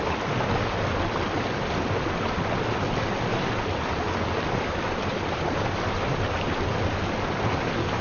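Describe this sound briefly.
Steady rushing of flowing river water, an even hiss with no pauses.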